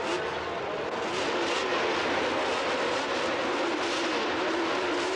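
A full grid of 1977 Formula One cars revving their engines together at the start of a race, held at high revs on the grid, the sound growing louder about a second in as the field gets under way.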